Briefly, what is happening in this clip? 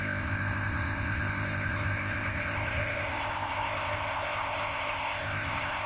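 Radio-control Trojan T-28 model airplane's motor running at a nearly steady pitch in flight, with a rushing hiss of air over the onboard camera's microphone.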